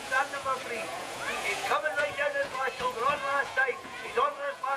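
Fast, excited speech from a race commentator, over a steady hiss from sheep-shearing handpieces running.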